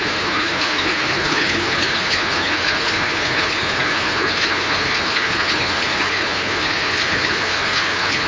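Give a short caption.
Mechanical tomato harvester running: a steady machine hum under a dense, continuous rattle from its conveyors and shaker as the tomatoes are carried along.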